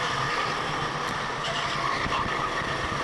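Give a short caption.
Go-kart engine running at high revs, its whine wavering slowly up and down in pitch.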